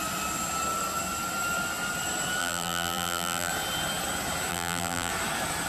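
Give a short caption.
Turbine engines of an HM-1 Pantera (AS565 Panther) helicopter spooling up on the ground: a high whine with several tones slowly rising in pitch over a low rumble, getting gradually louder.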